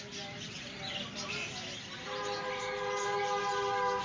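A vehicle horn sounds one steady, unbroken note for about two seconds, starting about halfway in, over small caged birds chirping.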